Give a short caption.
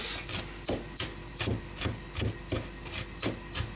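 A wide steel knife finely mincing onion on a plastic cutting board.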